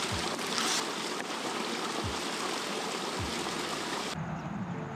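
Stream water rushing steadily, with a few soft low thumps. About four seconds in the rushing cuts off abruptly, leaving a quieter, duller background.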